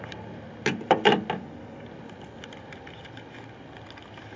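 Light clicks and taps of small metal items being handled: a small Winchester pocket knife and a modified snuff tin. A short cluster of knocks about half a second in, then faint scattered ticks.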